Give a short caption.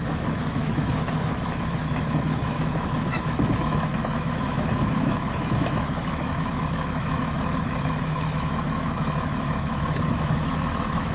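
Heavy six-wheeled military truck's engine running steadily under load as it tows a tracked AMX-13 tank over grass, with a few faint clicks.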